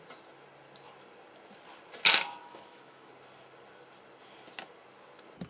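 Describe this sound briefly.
Small sharp clicks and taps from handling a small circuit board and the leads of a ceramic capacitor being fitted into it: about five clicks.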